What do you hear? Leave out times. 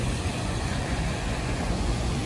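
Town traffic noise: vehicles passing over wet pavement, a steady low rumble with tyre hiss.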